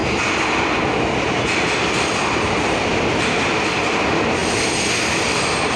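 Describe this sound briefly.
New York City subway train running along the track, its wheels rumbling steadily on the rails, heard from aboard.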